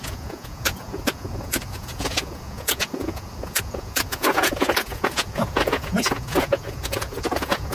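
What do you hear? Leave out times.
Irregular clicks, knocks and clinks of hand tools and scooter parts being handled as the front of a budget scooter is taken apart.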